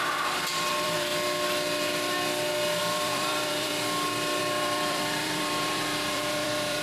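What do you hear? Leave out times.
Hydraulic pump unit of a Cincinnati 135CB hydraulic press brake running with a steady whine of several constant tones.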